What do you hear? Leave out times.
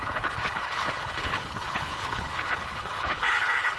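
Wind and road noise from a moving motorcycle.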